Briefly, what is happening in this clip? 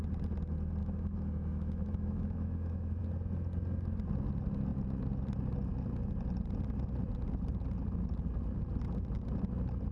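Motorcycle engine running steadily on the move over a gravel road, its note shifting a little with the throttle, with wind rushing over the microphone.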